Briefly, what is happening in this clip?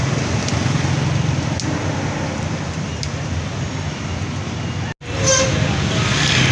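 Busy street traffic noise.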